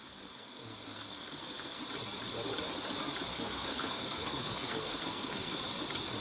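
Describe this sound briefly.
Live-steam Gauge 3 model of an LMS Stanier 'Black Five' 4-6-0 standing with steam hissing steadily.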